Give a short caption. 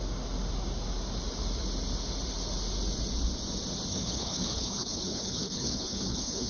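Steady high-pitched chirring of night insects.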